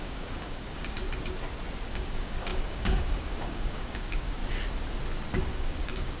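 Computer mouse clicking: scattered light, irregular clicks, with a couple of fuller clicks about three and five and a half seconds in.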